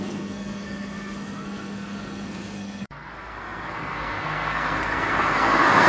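Steady store hum, then an abrupt cut to highway traffic noise. The rush swells as a vehicle passes close by, loudest shortly before the end, then fades.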